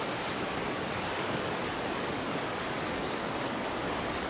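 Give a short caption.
River water pouring over a weir, a steady loud rush of churning white water with no let-up.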